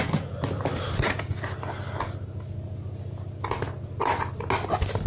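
Handling noise from plastic DVD box sets: scattered clicks and knocks as the cases are opened and moved about, with a quieter stretch in the middle and a few sharper clicks near the end.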